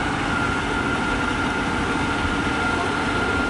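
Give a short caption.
Heavy diesel engines of road-paving machinery running steadily, with a steady high whine throughout.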